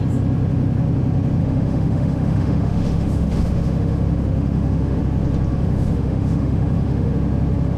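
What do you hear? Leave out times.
Mercedes-Benz O 530 Citaro city bus diesel engine running at idle with a regular low throb.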